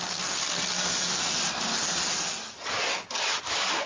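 Sanding on a cork and wood decoy during shaping. A steady stretch of rubbing gives way, about three seconds in, to short back-and-forth strokes at about three a second.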